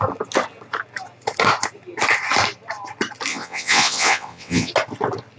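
Plastic wrapper of a trading-card pack crinkling and tearing as it is pulled open by hand, in a run of irregular crackles.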